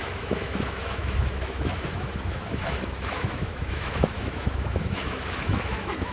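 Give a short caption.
Vaporetto (Venetian water bus) engine running with a low steady rumble under rushing water and wind on the microphone, with a few sharp knocks.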